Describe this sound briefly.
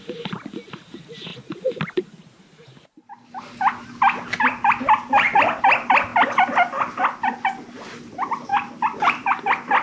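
A run of animal sounds: faint crackling display sounds of greater sage-grouse on a lek.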